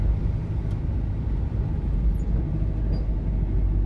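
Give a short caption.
Engine of a road vehicle running steadily while being driven, a continuous low drone whose pitch shifts in steps a few times, with road noise.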